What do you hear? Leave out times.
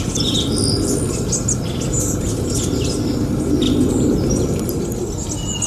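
A flock of bushtits giving many short, high twittering calls, scattered irregularly throughout, over a steady low outdoor background hum.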